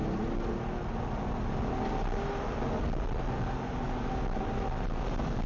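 Porsche Carrera 2S flat-six pulling hard during an autocross run. Its note climbs in the first second or so, then holds, under a heavy low rumble of wind and road noise in the cabin.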